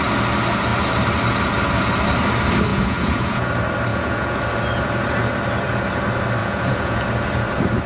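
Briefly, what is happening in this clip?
A large motor running steadily: an even mechanical drone with several held tones.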